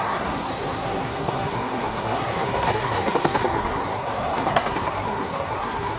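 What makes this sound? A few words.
passing train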